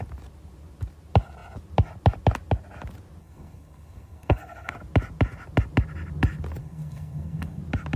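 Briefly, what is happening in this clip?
Stylus tapping and scratching on a tablet's glass screen during handwriting: irregular clusters of sharp clicks, with short pauses between strokes.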